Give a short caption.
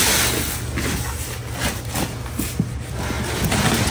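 Cardboard boxes being handled: rustling and scraping of cardboard as smaller boxes are pulled out of a shipping carton and set down on a steel table.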